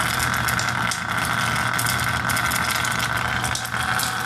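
Portable EDM setup running with its coolant pumps and hydrocyclone: a steady machine hum and whine with a continuous irregular crackle of fine clicks.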